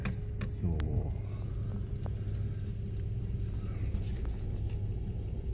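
Car engine idling, a steady low rumble with a faint hum, heard from inside the cabin.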